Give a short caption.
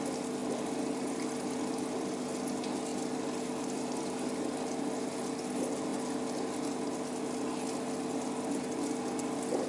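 Aquarium filter and pump running: a steady hum with two even tones over continuous bubbling, trickling water, with a few faint clicks.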